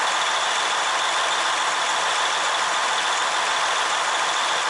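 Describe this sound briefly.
Detroit DD15 inline-six diesel running at a steady idle, freshly started on a newly installed fuel pump after hand priming. It doesn't sound right to the mechanic.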